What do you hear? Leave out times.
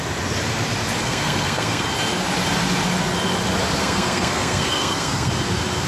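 Steady motor-vehicle engine and street traffic noise.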